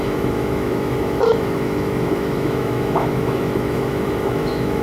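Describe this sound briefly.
Phone call on a Samsung Galaxy S2's speakerphone, waiting to connect.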